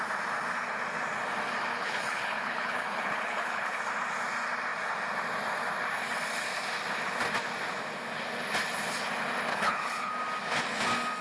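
New Holland CR9090 combine harvester running steadily under load as it cuts wheat and unloads grain into a trailer driven alongside, a constant dense mechanical drone. In the second half a few sharp clicks are heard, and near the end a steady high beep starts, breaks off briefly, then sounds again.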